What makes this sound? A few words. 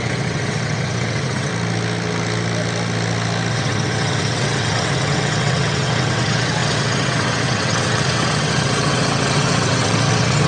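tractor engine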